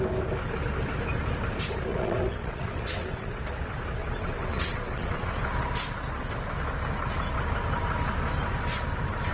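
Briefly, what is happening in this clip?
Heavy diesel earthmoving machinery running, with sharp metallic clanks scattered through.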